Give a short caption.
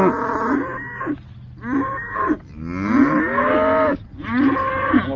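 Young beef calf mooing over and over, a run of long, drawn-out calls one after another. It is the same distinctive moo its mother always makes.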